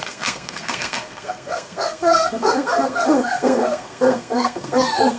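Pyrenean Shepherd puppies, nearly four weeks old, whimpering and whining in a run of short wavering cries from about one and a half seconds in. A few light clicks and knocks come before the cries.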